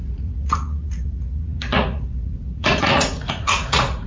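Skincare bottles and packaging being handled: a string of short clicks and knocks, with several close together in the last two seconds.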